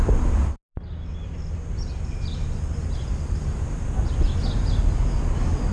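Outdoor ambience: a steady low background rumble with small birds chirping in a few short clusters. The sound drops out completely for a moment about half a second in.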